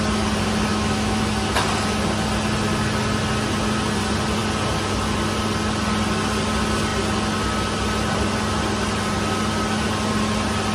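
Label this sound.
bakery machinery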